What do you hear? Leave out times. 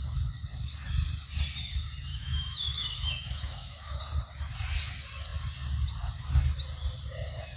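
Forest ambience.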